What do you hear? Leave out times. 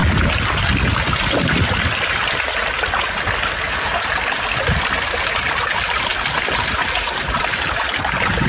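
Water still falling and trickling behind the icicles of a partly frozen waterfall.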